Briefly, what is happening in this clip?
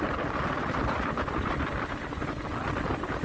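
Speedboat engine running at speed, with rushing water and spray against the hull and wind on the microphone.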